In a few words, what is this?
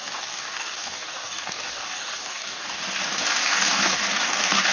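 creek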